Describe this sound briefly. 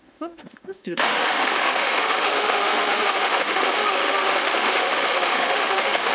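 Capresso 559 electric burr coffee grinder grinding coffee beans on its finest setting, a steady grinding whir.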